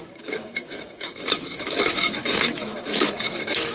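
A puti fish being cut against an upright bonti blade, a run of short crisp scraping cuts and clicks, irregular, with a few louder ones in the second half.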